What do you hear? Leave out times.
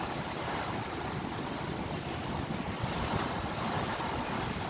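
Rough sea surf in a storm: waves breaking and foamy water rushing up the shore in a steady roar.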